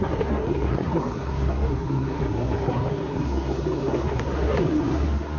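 Motor of a High Caliber Customs river boat running steadily under way, with wind buffeting the microphone.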